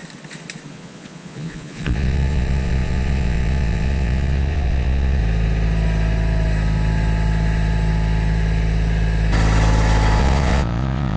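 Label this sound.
tractor engine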